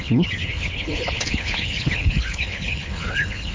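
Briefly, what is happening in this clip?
A steady night-time chorus of insects.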